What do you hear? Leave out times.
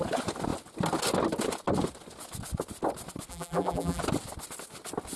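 Hand brush sweeping grit and debris across a wooden floor: runs of quick scratching strokes with short pauses between them.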